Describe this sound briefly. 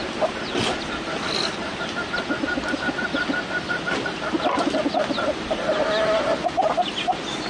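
Chickens clucking faintly.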